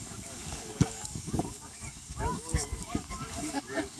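Indistinct, distant voices of players and sideline spectators calling out, with a single sharp thump about a second in.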